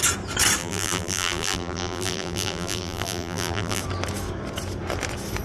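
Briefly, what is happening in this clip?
Telescopic carbon fishing rod being extended by hand.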